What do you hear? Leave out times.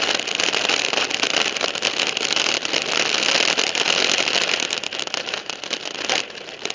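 Engineless gravity-racer cart coasting fast downhill: its wheels rumble and rattle over the street, with wind buffeting the onboard microphone.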